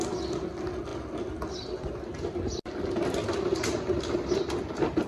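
Plastic wheels of a toddler's push tricycle rolling over cracked asphalt with a steady rumble and light rattling.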